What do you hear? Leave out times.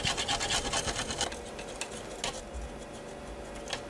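Thin-bladed scraper rasping over a smartphone's mid-frame and cracked display glass.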